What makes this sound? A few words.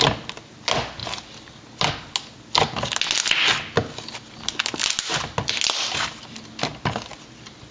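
slime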